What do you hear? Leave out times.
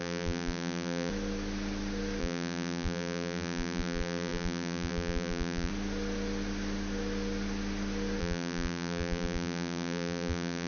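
Steady electrical hum made of several fixed low tones, with a higher tone pulsing evenly on and off.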